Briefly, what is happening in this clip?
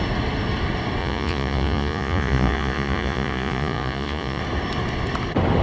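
Diesel engines of heavy construction machinery (a telehandler and mobile cranes) running steadily, with wind buffeting the microphone.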